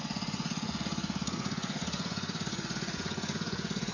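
Mini bike's small single-cylinder engine running steadily under way, with a rapid, even pulse.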